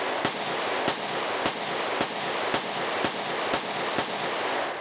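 Taylor's & Company compact 9mm 1911 pistol firing a string of eight shots at a steady pace of about two a second, with echo filling the gaps between them. It is shooting hot Buffalo Bore +P+ 115-grain loads.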